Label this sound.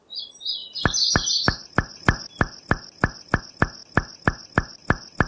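knocking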